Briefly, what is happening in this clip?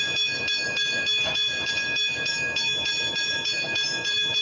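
Heavy diesel machinery at a rail work train running steadily, with a constant high-pitched whine over a low rumble.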